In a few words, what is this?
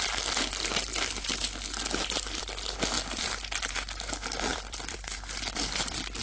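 plastic packaging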